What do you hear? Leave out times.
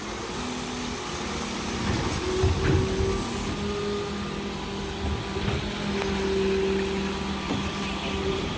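Mercedes Econic refuse truck with a Geesink Norba body: its diesel runs, and a couple of sharp knocks come from a wheelie bin meeting the Terberg bin lifter.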